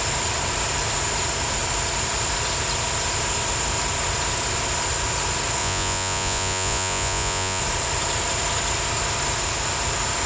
wastewater treatment plant, Marsaskala, Malta - sounds of purification devices
sounds from purification devices at Marsaskala wastewater plant. Highly uncomfortable place, it stinks, had to escape, so recordings are short. it's hard to imagine, that this plant serves more than a small local area. I've read that sewage is often passed-by due to malfunctions.
(SD702, DPA4060)